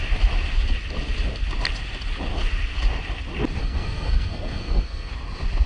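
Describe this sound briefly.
Wind buffeting the microphone, a rumble that rises and falls, over the steady hiss and splash of a windsurf board skimming across choppy water, with a few brief knocks.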